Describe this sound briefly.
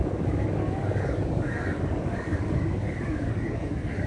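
Outdoor street ambience: a steady low rumble with the chatter of passing people's voices.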